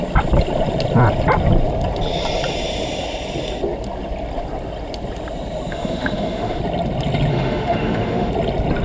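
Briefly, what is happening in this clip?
Scuba diver breathing through a regulator underwater, heard from the camera's housing.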